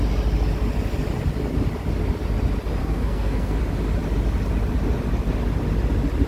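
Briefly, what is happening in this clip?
Lake Como passenger ferry's engines droning low and steady under a rushing of wind and water.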